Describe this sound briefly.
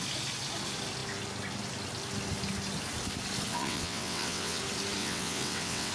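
Whole fish shallow-frying in hot oil in a metal wok: a steady sizzle.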